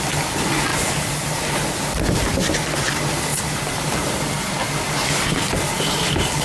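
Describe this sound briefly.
Three-week-old Labrador Retriever puppies scrabbling and shuffling on a fluffy blanket: scattered light rustles, bumps and knocks.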